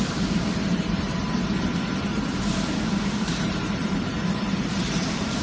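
Double-tube powder surface coating machine and its electric drive motors running: a loud, steady machinery drone with faint steady whines above it.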